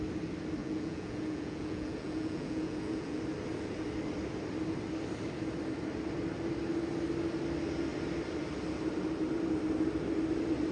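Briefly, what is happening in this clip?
Boeing 787-9 Dreamliner's twin turbofan engines running at taxi power.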